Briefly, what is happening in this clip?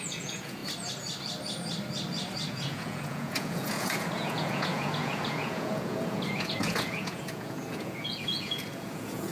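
Small birds chirping in quick repeated series over a steady background hush.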